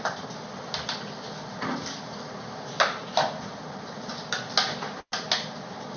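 Scattered light clicks and knocks, about ten of them at uneven spacing, over a steady background hiss. The audio drops out for an instant about two-thirds of the way through.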